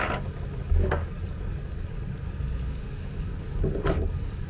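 Small clicks and a knock from handling a plastic toy leg and a metal pin. About four seconds in comes a sharp snip as cutting pliers cut through the wire pin. A steady low hum runs underneath.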